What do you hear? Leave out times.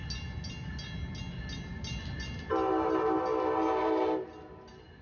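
Amtrak electric locomotive sounding its horn at a grade crossing.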